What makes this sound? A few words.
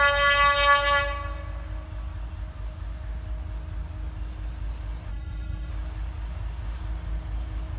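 diesel locomotive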